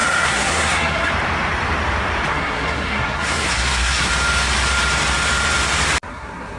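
Steady low rumble with a hiss and a faint high whine coming and going, which drops abruptly to a much quieter hiss about five and a half seconds in.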